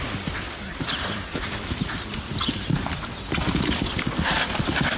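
Hoofbeats of a pony stallion cantering on an arena's sand footing, faint at first, then loud and close from about three and a half seconds in.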